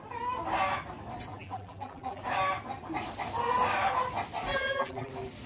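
Domestic fowl clucking: short pitched calls repeating every second or so.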